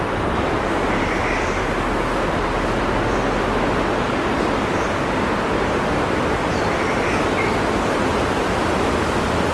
100台灣台北市中正區汀州路三段230巷18弄2號 - 風吹落葉
寶藏巖下停車場草地
風吹落葉
post by YiChin